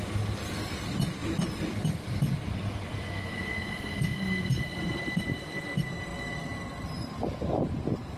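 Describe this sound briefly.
Pair of Class 375 Electrostar electric trains at the platform.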